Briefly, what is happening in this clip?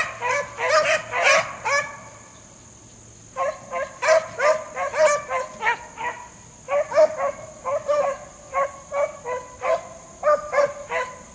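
A pack of beagles baying as they run a rabbit's scent trail, many voices overlapping in a near-continuous chorus.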